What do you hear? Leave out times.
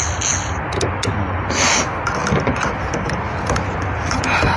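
Scattered light clicks and scrapes from handling an aluminium awning pole as a spring button clip is worked into place inside it.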